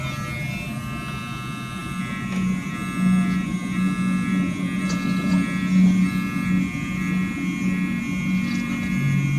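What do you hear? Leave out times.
Electric hair clippers buzzing steadily while cutting hair.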